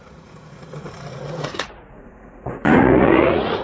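Skateboard wheels rolling on concrete, a sharp pop about one and a half seconds in, then a loud metal scrape as the board grinds a metal handrail for about a second, ending in a sharp slap of landing near the end.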